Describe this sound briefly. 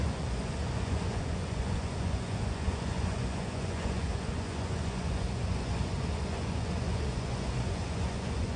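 Little Qualicum Falls in heavy flow, a steady rushing roar of water plunging through a narrow rock gorge.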